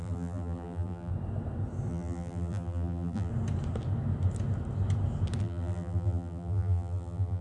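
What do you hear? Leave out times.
Steady low rumble of road and engine noise inside a moving car.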